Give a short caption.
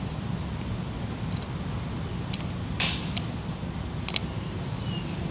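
Light clicks and a short rustle from plastic toys being handled.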